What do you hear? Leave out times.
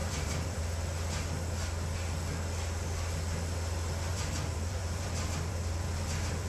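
Fairbanks Morse 32E six-cylinder two-stroke diesel, a big slow-speed stationary engine, running steadily as a deep, even drone.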